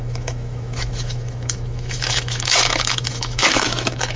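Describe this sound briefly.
Foil trading-card packs being torn open by hand, with short rips and crinkling of the wrappers.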